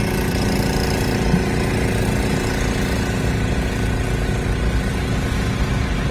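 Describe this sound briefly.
Car engine and road rumble heard from inside the cabin while driving slowly through floodwater covering the street.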